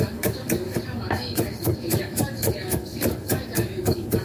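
Chinese cleaver chopping garlic cloves on a wooden chopping board: a steady run of sharp knocks, about four a second, as the garlic is coarsely minced.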